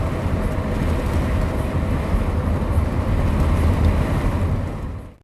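Steady road noise inside a car cruising at about 45 mph: a low rumble of tyres and drivetrain with a hiss of wind above. It fades out quickly near the end to silence.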